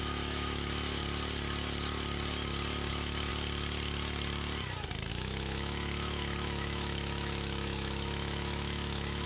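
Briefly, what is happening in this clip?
Gas-powered two-man earth auger running steadily as it bores a footing hole in the soil.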